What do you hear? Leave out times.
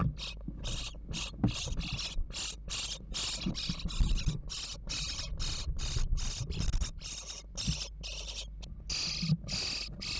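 Common starling nestlings begging.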